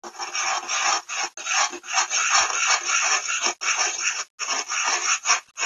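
A metal spoon stirring and scraping around a small metal saucepan of boiling milk tea, in short rasping strokes with brief breaks.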